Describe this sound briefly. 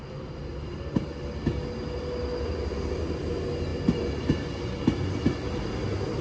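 An Avanti West Coast Class 390 Pendolino electric train passes slowly along the platform.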